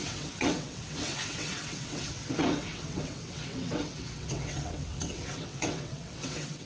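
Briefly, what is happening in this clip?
Onion-spice masala with fresh tomato pieces frying in hot mustard oil in a kadai, stirred with a spatula.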